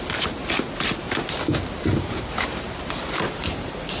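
A deck of tarot cards being shuffled by hand, a series of short, irregular card snaps, the loudest about three and a half seconds in.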